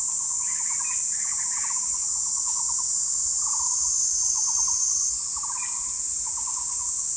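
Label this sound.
insects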